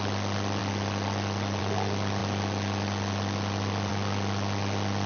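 Steady low electrical hum with a constant hiss behind it, unchanging throughout.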